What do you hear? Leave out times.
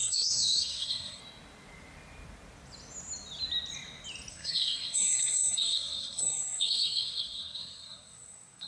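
Birds chirping and singing in many short, quick calls.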